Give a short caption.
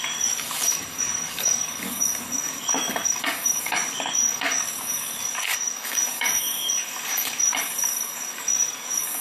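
Handling noise of a Leatherman multi-tool and its bit kit in a nylon sheath: scattered sharp clicks and light rustling.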